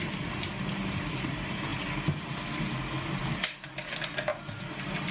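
Plastic bottle being handled, with crinkling and sharp clicks as its screw cap is twisted, over a steady low hum.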